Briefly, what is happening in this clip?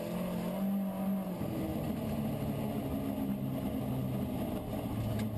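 Volvo 940 Group H rally car's engine heard from inside the cabin, revving hard and dropping back repeatedly through gear changes and lifts at stage pace.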